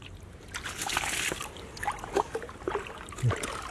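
Water splashing and trickling, with a louder rush of splashing about a second in.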